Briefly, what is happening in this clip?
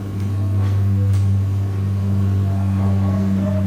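A steady low hum runs throughout.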